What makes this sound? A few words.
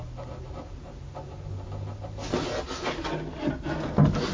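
clamps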